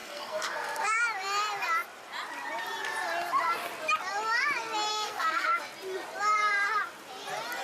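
A toddler's high voice singing in short phrases, some notes held, amid the sound of children playing.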